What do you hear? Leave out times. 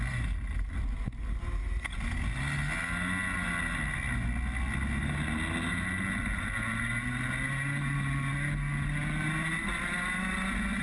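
Rotax Max kart's 125cc single-cylinder two-stroke engine heard on board at racing speed, its pitch climbing on the straights and dropping back into the corners, over and over.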